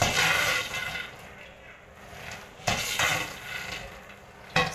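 Steel spoon stirring and scraping popped popcorn in an aluminium pot, in three separate strokes.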